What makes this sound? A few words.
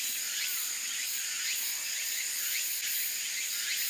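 insects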